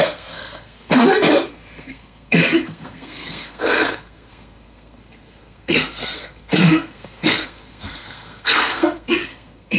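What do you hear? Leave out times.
A boy coughing again and again in short fits of one to three coughs.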